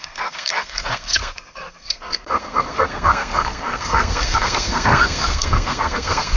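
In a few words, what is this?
dog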